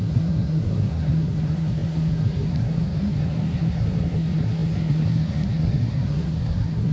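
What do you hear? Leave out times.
Steady drone of a single-engine light aircraft's engine and propeller at cruise, heard from inside the cockpit.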